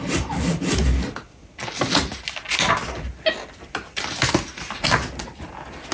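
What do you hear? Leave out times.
Capuchin monkey turning and patting the paper pages of a large hardcover picture book: scattered crisp page rustles and light taps.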